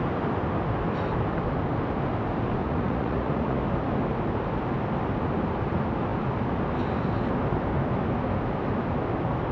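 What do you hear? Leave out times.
Fast, muddy river rushing over rocks in a steady loud rush of water.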